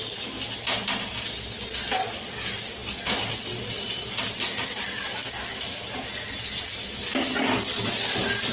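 Chicken seekh kebabs frying in shallow oil in a nonstick frying pan, a soft steady sizzle, with light clicks of metal tongs against the pan as the kebabs are turned. A couple of louder knocks come near the end.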